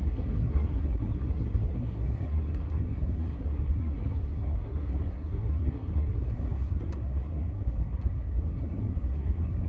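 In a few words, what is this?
truck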